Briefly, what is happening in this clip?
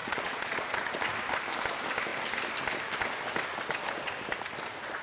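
Audience applauding, many hands clapping together.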